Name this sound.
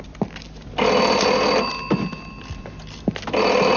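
telephone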